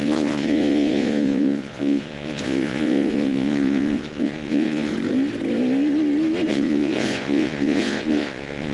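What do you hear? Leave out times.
Enduro dirt bike engine ridden off-road, revving up and down as the throttle is opened and shut again and again, with short dips between bursts. A few knocks and clatters are mixed in.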